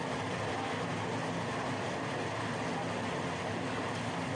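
Steady, even roar of running kitchen equipment, with no separate knocks or clatter.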